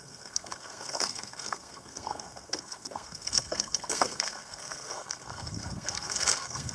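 Water lapping against a small wooden outrigger boat, with scattered light knocks and clicks.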